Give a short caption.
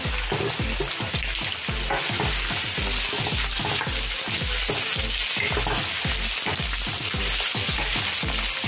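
Sliced onions and carrots frying in hot oil in an electric pot, sizzling steadily as a wooden spoon stirs and scrapes them around the pan.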